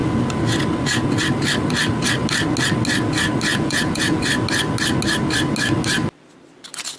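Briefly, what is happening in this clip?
Hand filing of a steel shaft.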